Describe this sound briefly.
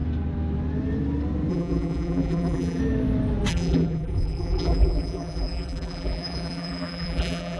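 Peterbilt McNeilus ZR side-loader garbage truck pulling away and driving: the diesel engine's pitch rises, falls and rises again as it accelerates and shifts.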